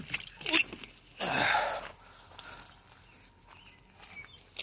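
Clicks and knocks of handling, then a loud scraping rub about half a second long, about one and a half seconds in, as a lead-acid battery is lifted out of its well in the plastic kayak hull.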